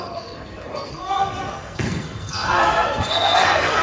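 Volleyball struck several times in a rally, sharp slaps about a second apart echoing around a gym. Shouting from players and spectators swells over the last second or so.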